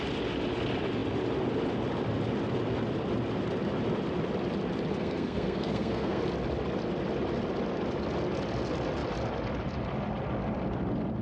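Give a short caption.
Motor City Wash Works conveyor car wash heard from inside the car: a loud rush of spray and the slapping, rubbing cloth brushes and curtain strips sweeping over the windows and body.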